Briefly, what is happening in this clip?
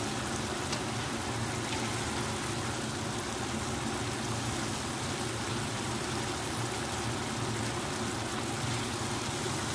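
Oyster sauce with tofu and quail eggs simmering in a wok over a gas flame: a steady bubbling, sizzling hiss.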